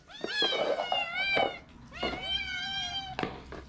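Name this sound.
cat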